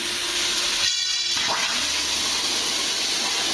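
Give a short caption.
Plasma cutter torch cutting steel plate over a water table.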